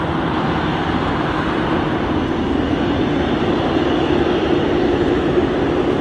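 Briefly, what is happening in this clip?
Airbus A321-211's CFM56 jet engines running at taxi power, a steady rumbling hiss with a faint whine, as the airliner taxis along the runway.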